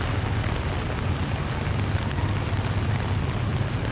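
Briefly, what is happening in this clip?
Steady rain falling on a wet street and pavement: a constant, even hiss.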